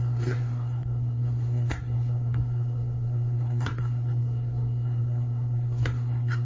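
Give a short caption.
Kitchen knife cutting onions and green bell peppers on a plastic cutting board: about eight separate, irregularly spaced knocks of the blade against the board, over a steady low hum.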